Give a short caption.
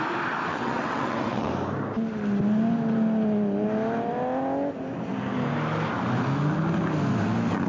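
Rally cars driven hard through tight corners, their engines revving up and falling back again and again with the gear changes.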